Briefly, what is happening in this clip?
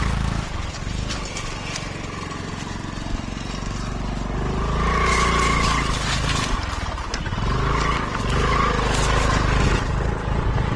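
TVS Scooty Pep scooter's small single-cylinder engine running as it is ridden over a dirt track, its sound rising and falling with the throttle. A wavering high tone comes and goes a few times over the engine.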